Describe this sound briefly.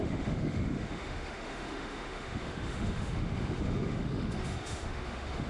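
Heavy truck diesel engine running.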